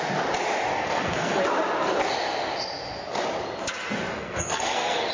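Indistinct chatter of spectators echoing around a squash court, with a few sharp thuds and short high squeaks of shoes on the wooden floor between rallies.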